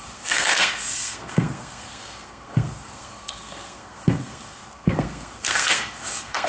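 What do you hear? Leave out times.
Household iron being pressed and slid over silicone release paper, with irregular soft knocks as it is shifted, lifted and set down, and brief paper rustles as the sheets are smoothed and handled.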